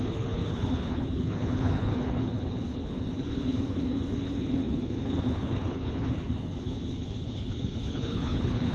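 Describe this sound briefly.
Kawasaki ZX-25R's 250 cc inline-four engine running steadily under way, under a heavy rush of wind on the microphone.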